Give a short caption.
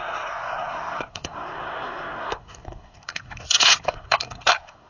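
Metal lathe running with its spindle turning while a part is drilled from the tailstock.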